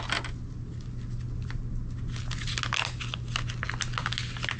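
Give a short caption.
Gloved hands tearing open and handling the packaging of iodine swab sticks.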